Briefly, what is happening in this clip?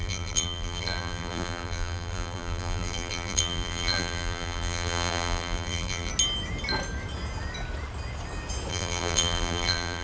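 Wind chimes tinkling irregularly, many short ringing notes at several pitches, over a steady low wind rumble.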